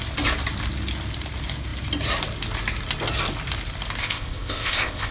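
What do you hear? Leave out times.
Chicharon bulaklak (pork mesentery) frying in hot oil in a pan, sizzling steadily with frequent sharp pops. A metal spatula stirs and scrapes through the pieces.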